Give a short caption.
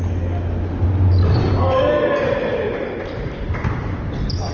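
Live basketball play on a hardwood gym floor: the ball bouncing, sharp sneaker squeaks and players calling out, all echoing in the gymnasium.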